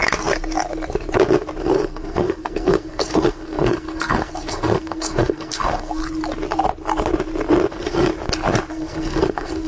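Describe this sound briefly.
Close-up biting and crunching of hard pieces of coloured ice, a dense run of sharp cracks and crunches, over a steady hum.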